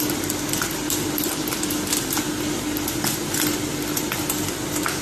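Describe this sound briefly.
A steady low hum with scattered short clicks and ticks.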